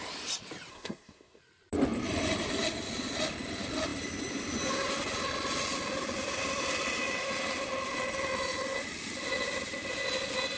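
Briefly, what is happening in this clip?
Bandsaw running steadily as its blade cuts a curve through a softwood board.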